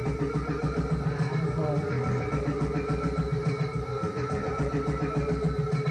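Live band playing a droning piece: held low and middle tones under a fast, even pulse.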